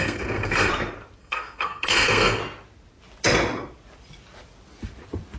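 A few scraping, sliding and knocking noises as china plates are handled and moved on a wooden cabinet shelf. The loudest is a sharp knock followed by scraping about one and a half seconds in.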